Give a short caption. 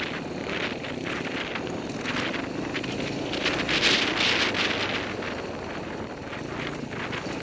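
Dirt bike engine riding along a rough trail, its pitch rising and falling as the throttle opens and closes, with wind buffeting the microphone and knocks from the bumpy ground.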